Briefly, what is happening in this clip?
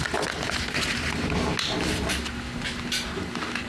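Paper being folded and creased by hand on a tabletop.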